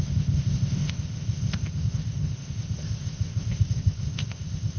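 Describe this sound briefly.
Steady low outdoor rumble, with a constant high insect whine over it and a few faint clicks.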